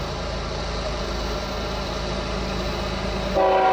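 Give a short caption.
Diesel freight locomotive's air horn sounding a multi-note chord in long blasts.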